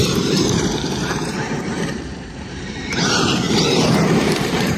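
Kyosho Mad Wagon 1/10 monster truck with a Castle Creations 3200kv brushless motor driving fast over loose gravel: motor whine and tyres churning the gravel. It is loudest as it passes close, fades, then comes close again about three seconds in.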